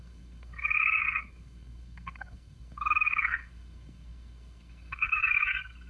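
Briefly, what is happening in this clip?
Rasping, rapidly pulsed animal calls, eleven of them at uneven gaps.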